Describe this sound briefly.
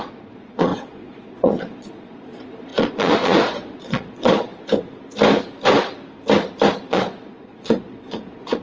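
Chef's knife chopping tomatoes on a plastic cutting board.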